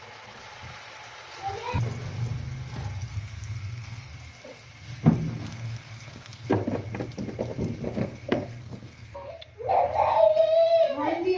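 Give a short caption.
Chicken chapli kebabs sizzling as they fry in oil on a flat iron tawa.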